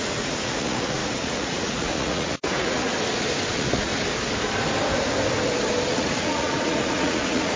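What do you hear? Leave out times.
Steady, even rushing background noise of a large hall, with faint murmuring voices of people inside it, broken by two brief dropouts.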